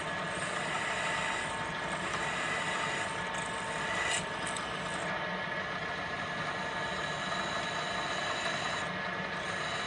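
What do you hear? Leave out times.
Milling machine running with a steady whine while a drill bit cuts into a steel plate.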